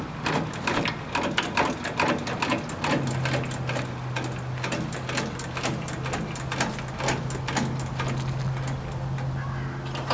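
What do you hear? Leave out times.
Boat trailer hardware being worked as the boat is set up and unhooked from a truck: rapid, uneven metallic clicks and clanks over a steady low hum.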